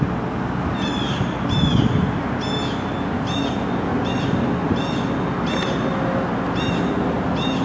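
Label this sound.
freight train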